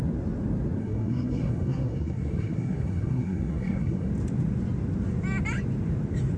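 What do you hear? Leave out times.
Cabin noise of a Boeing 737 MAX 8 on approach, heard from a window seat: a loud, steady low rumble of the CFM LEAP-1B engines and airflow. Over it, a few faint voices rise and fall now and then.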